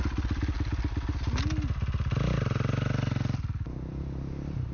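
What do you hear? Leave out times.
Dirt bike engine running and revving as it is ridden, its pitch rising and falling with the throttle.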